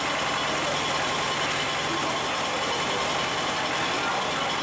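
Vintage tractor engine running steadily while belt-driven threshing machinery clatters and rattles alongside it.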